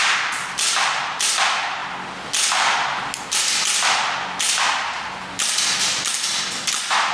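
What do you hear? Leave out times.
VFC HK416C gas blowback airsoft rifle fired in semi-auto, one shot at a time, each a sharp crack of gas and cycling bolt that echoes in a large hall.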